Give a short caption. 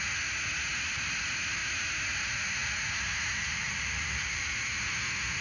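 Droning noise score: a steady wash of hiss and low rumble.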